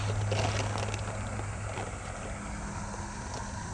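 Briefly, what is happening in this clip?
Dry herabuna bait powder (Marukyu Asadana Ippon) being scooped from its paper bag with a measuring cup and poured into a plastic bowl.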